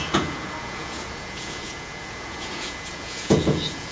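Handling noise from a Ruger Wrangler single-action .22 revolver turned over in the hands: two light clicks near the start, then a duller knock about three and a half seconds in.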